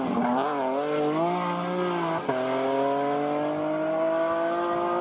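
Rally car engine under hard acceleration. The revs waver over the first couple of seconds, then there is a quick upshift about two and a half seconds in. After that the revs climb steadily in one gear until a break near the end.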